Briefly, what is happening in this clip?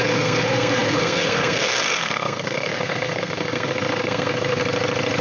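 Modified four-stroke 120cc underbone motorcycle engine idling through an open aftermarket exhaust, revved now and then.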